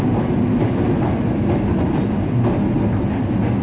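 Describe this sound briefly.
Suburban electric train heard from its vestibule, its wheels rumbling and clattering as it slows into a station, the noise easing toward the stop.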